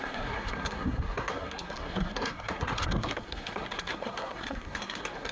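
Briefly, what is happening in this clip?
Mountain bike riding over loose rocky singletrack: tyres crunching on gravel and stones, with constant clicks and rattles from the bike.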